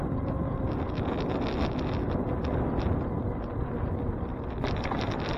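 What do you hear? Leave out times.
Wind buffeting the microphone of a bicycle-mounted camera as the bike rolls along.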